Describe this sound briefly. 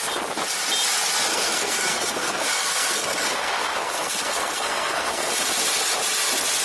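Kubota DR575 five-row combine harvester running loud and steady as it cuts rice.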